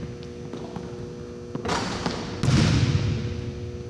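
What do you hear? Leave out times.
Basketball bouncing on a hard court in an echoing gym.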